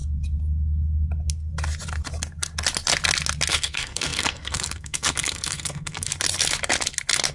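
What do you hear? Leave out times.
Foil wrapper of a hockey card pack being crinkled and torn open.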